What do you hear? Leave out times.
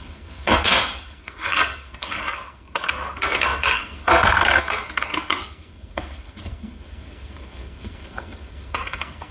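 Metal parts of a Milwaukee M18 FUEL angle grinder being taken apart by hand: the side handle is unscrewed, and a two-pin spanner wrench works the flange nut so the cutting disc can come off. Irregular clicks, clinks and knocks.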